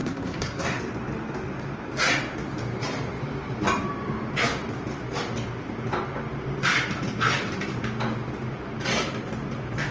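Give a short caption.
Irregular sharp knocks and clicks of marble pieces being handled and set in place on a countertop, over a low steady hum.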